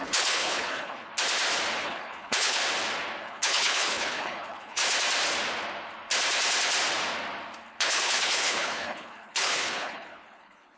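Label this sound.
rifle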